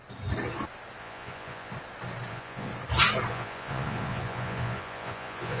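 A cushion being tossed about in a room: a steady low hum with two short sudden noises, one about half a second in and a louder, sharper one midway.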